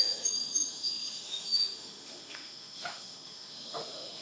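TILO ETR 524 (Stadler FLIRT) electric train at the platform squealing: short high-pitched squeals in the first two seconds settle into a steady high tone, with a few light knocks.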